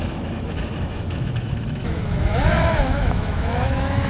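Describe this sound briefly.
Quadcopter drone flying overhead, carrying a baited shark line out over the water: its propellers whine.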